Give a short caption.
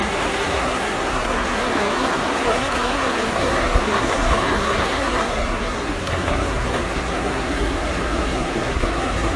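Shallow mountain river flowing over stones: a steady rush of water.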